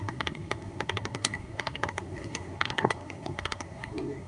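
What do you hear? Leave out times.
A plastic stylus tapping on the glass screen of a tablet running a calculator app, an uneven run of light clicks as figures are entered.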